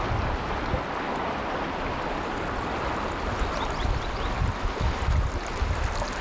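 Shallow river running over a stony bed, a steady rushing ripple, with irregular gusts of wind buffeting the microphone, more in the second half.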